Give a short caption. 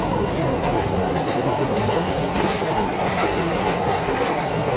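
R160 subway train running through a tunnel, heard from inside the front car: a steady rumble of wheels and running gear with a constant hum and scattered clicks of the wheels over the rails.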